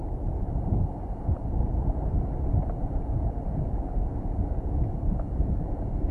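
Wind buffeting the microphone of a camera on a moving bicycle: a steady, fluttering low rumble with no distinct events.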